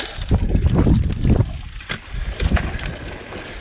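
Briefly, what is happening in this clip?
Mountain bike riding down a dusty, rocky dirt trail: wind buffets the microphone over the crunch of tyres, with sharp rattles and clicks as the bike goes over stones.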